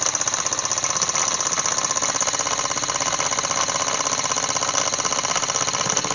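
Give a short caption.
1929 Meccano steam engine, a single-acting oscillating-cylinder engine, running in steam: a rapid, even clatter that holds steady.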